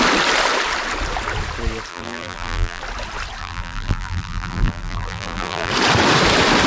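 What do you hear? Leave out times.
Small sea waves washing in over rocks and pebbles at the shoreline.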